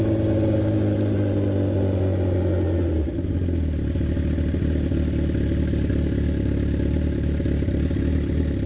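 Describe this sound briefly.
Straight-piped sport bike engine running, its note falling slowly as the bike slows.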